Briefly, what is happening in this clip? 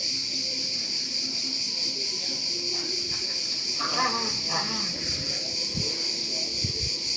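A steady, high-pitched chorus of insects chirring in the background without a break.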